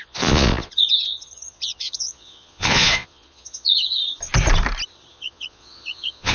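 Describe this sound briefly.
Small birds chirping.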